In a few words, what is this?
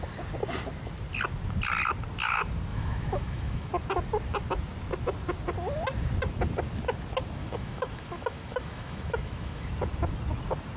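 chicken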